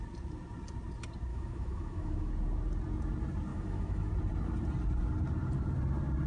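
Car engine and road rumble heard from inside the cabin, growing gradually louder as the car pulls away and gathers speed.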